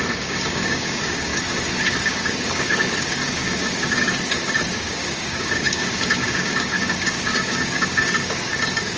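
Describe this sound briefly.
Rain pattering steadily during a thunderstorm.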